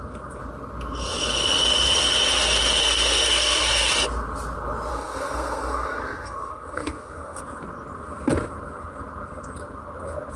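A person's long, breathy hiss of air lasting about three seconds, with a faint whistle in it, stopping abruptly, then a softer breath out. A single sharp click comes later.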